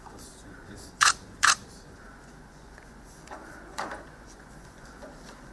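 Two sharp camera shutter clicks in quick succession about a second in, then a few fainter clicks and rustles, over a low steady room hum.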